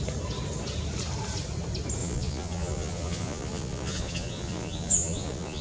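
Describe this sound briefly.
Outdoor background noise with many small, high bird chirps.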